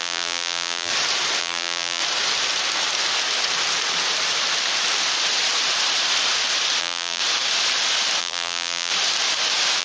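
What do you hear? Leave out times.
Steady rain falling: an even, continuous hiss of rain.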